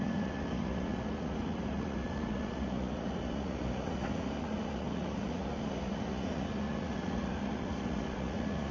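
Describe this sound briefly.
Cat 323 excavator's diesel engine running steadily under digging load as the bucket works into the clay, its note shifting slightly now and then. A thin high whine comes and goes over it, with a few sharp knocks.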